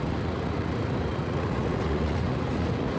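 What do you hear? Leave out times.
Fire engine's diesel engine running steadily at a low drone, mixed with street traffic noise.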